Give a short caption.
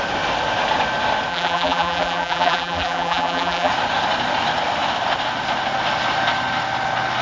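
Massey Ferguson 9540 combine harvesting corn.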